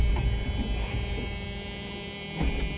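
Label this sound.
electric motor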